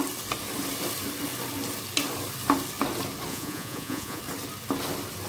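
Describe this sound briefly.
Ground masala paste sizzling in hot oil in a pressure cooker as a wooden spatula stirs it, with a steady hiss and a few sharp knocks where the spatula hits the pot.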